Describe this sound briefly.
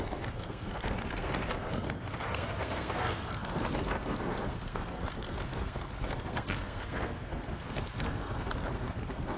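Wind rushing and buffeting on the microphone of a camera on a road bike riding along a road, steady with frequent crackles.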